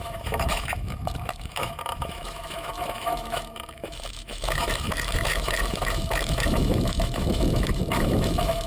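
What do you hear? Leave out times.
36-inch Coker unicycle tyre rolling down a rocky dirt trail, picked up by a GoPro mounted on the unicycle.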